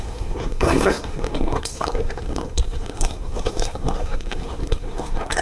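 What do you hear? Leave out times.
Close-miked eating: bites into pan-fried buns (shengjianbao) and chewing, with frequent crunchy clicks and crackles from the fried dough.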